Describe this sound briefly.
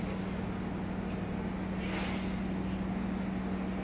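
Diesel passenger train standing at the platform and idling, a steady low hum that holds one pitch.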